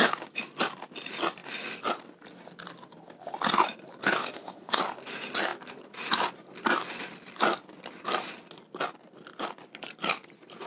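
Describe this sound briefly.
Close-miked crunching and chewing of crispy fried macaroni snack: many short, irregular crunches as mouthfuls are bitten and chewed.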